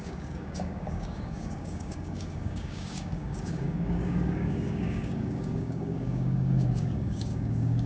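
A 2017 Corvette Grand Sport's V8 idling in an open-top cabin: a steady low rumble that grows a little louder from about halfway. A few light clicks come early on as a GoPro head mount is handled.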